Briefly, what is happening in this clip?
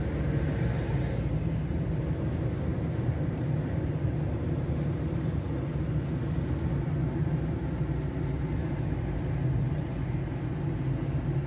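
Steady low drone of a car driving in city traffic: engine and tyre road noise, with no sudden changes.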